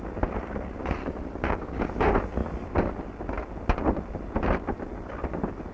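Steady wind rumble on the microphone, with a scatter of irregular thumps and knocks from about a half to four and a half seconds in.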